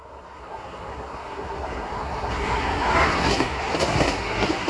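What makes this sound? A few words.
train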